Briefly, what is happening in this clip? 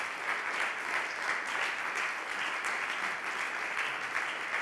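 Audience applauding.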